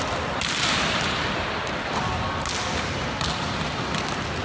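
Volleyballs being struck and bouncing in a large indoor sports hall: about five sharp slaps, the loudest about half a second in, each echoing in the hall over a steady background din.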